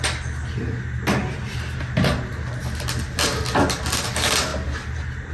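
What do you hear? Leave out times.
A scattered series of short clunks, knocks and scrapes as metal parts and tools are handled against a pipe and set down on concrete, over a steady low hum.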